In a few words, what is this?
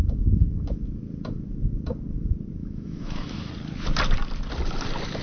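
water splashing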